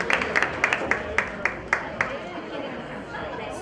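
Audience applause thinning to a few steady claps, about four a second, that stop about two seconds in, over crowd chatter.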